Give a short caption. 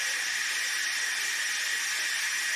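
Compressed air hissing hard out of an LHB coach's emergency brake valve under the coach after the passenger alarm handle has been pulled: the brake pipe is venting to put on emergency braking.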